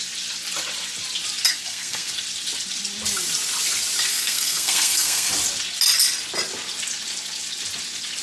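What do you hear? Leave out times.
Carrot slices sizzling in hot oil in a stainless frying pan, a steady hiss.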